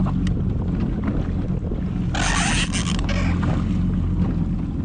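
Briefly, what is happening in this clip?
Jet ski engine idling steadily under wind noise on the microphone.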